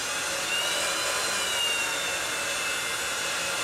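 Cordless drill on its low speed setting driving a screw into plywood: a steady motor whine over a hiss, its pitch sagging slightly and rising again near the end.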